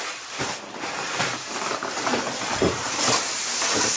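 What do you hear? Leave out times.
A large flat-pack cardboard box being opened by hand: cardboard flaps pulled back and scraped.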